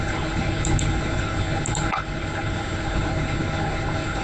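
Computer mouse clicks over a steady low hum: a couple of faint ticks about a second in, then one short, sharp click a little after two seconds.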